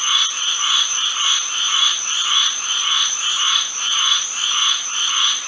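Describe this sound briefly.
A chorus of many frogs calling in a dense, even run of short, rapidly repeated calls, with a steady high-pitched tone running beneath them.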